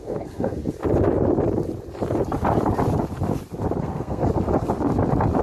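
Wind buffeting the phone's microphone in uneven gusts, a low rumble that swells and drops throughout.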